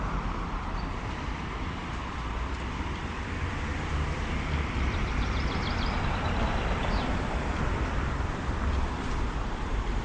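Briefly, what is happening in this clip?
Cars passing on a nearby road, their noise swelling and fading.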